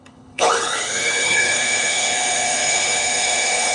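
Power Gear leveling system's electric hydraulic pump motor starting about half a second in, its whine rising briefly in pitch and then running steady as it drives the jacks through a full retraction, part of purging air from the hydraulic lines.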